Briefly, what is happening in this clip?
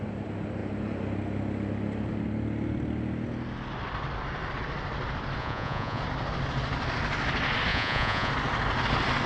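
Union Pacific steam locomotives, Big Boy 4014 (a 4-8-8-4 articulated) leading and 844 behind it, approach and pass at work.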